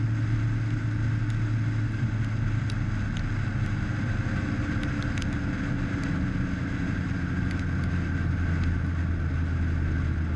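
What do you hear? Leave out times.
Motorcycle engine running steadily at cruising speed, with steady wind and road noise.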